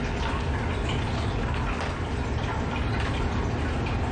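Duct tape and clothing rustling as someone taped to a chair struggles to free her arms, with faint crackles throughout and one sharp click about two seconds in.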